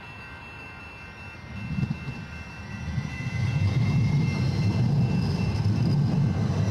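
San Diego Trolley light-rail train pulling into the platform and passing close by. The low rumble of wheels and motors swells about one and a half seconds in and stays loud, with a faint high whine gliding in pitch above it.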